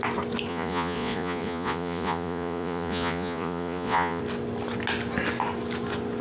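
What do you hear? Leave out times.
Close-up eating sounds of kimchi stew: chewing and spoonfuls being taken, with scattered clicks of metal spoons against the tray. A steady low hum runs underneath.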